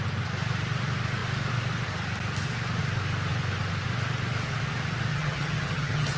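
Steady low rumble under a continuous wash of rushing water, as of a steamship under way at sea.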